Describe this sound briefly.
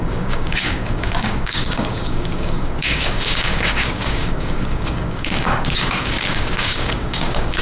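Sheets of printer paper rustling and flapping as a stack of printed pages is lifted, leafed through and laid down on a desk, with short taps and knocks scattered throughout.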